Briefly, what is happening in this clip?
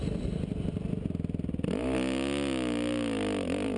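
Motocross dirt bike engine heard from a helmet camera, its pitch climbing and falling again and again as the rider opens and closes the throttle around the track.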